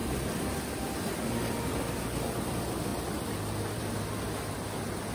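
Steady rush of a waterfall in spate, an even roar of fast-flowing high water.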